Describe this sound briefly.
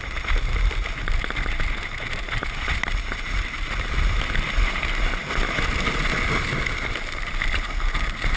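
A Merikan Missile plastic sled sliding fast down a packed-snow trail: a continuous rushing scrape of the hull over snow, with wind rumbling on the microphone and a few sharp knocks.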